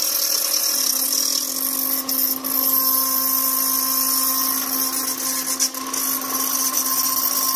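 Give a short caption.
CNC router spindle running a 1/4" solid carbide upcut single O-flute end mill, milling 3form Chroma plastic sheet.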